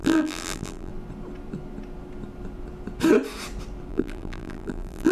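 A man laughing in three short chuckles spread across a few seconds, over a faint steady background.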